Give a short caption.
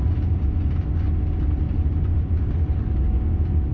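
Boeing 787's Rolls-Royce Trent 1000 turbofans at takeoff thrust with the runway rumble, heard inside the cabin during the takeoff roll and lift-off.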